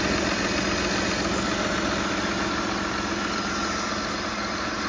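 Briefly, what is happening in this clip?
2009 Mercedes OM 926 LA 7.2-litre inline-six turbodiesel engine idling steadily, with an even low pulsing.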